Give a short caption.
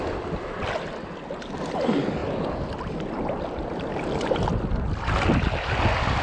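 Wind buffeting the microphone in gusts over water sloshing and splashing around a kite hydrofoil board in shallow surf, with a few sharp knocks.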